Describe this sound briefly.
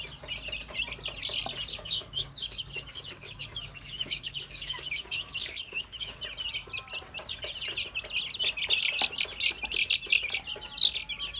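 A brood of young white H'Mông chicks peeping constantly in a dense chorus.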